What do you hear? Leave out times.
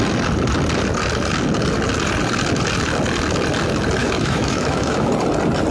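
Wind rushing over a phone's microphone on a moving motorcycle, with the engine running underneath, a steady dense noise throughout.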